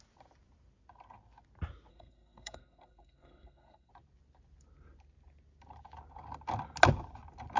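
Wire stripper and pliers clicking and scraping on a house wire as its insulation is stripped: scattered small clicks, then a busier run of clicks and scraping near the end, the loudest snap about seven seconds in.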